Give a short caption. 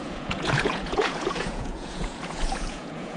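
A hooked pacu-caranha thrashing at the water's surface beside a boat.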